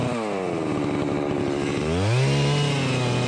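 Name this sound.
chainsaw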